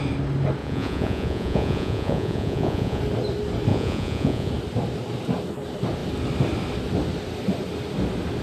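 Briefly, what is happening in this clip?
Steady low rumble of a long escalator running downward, heard while riding it, with a crackly rustling texture over it.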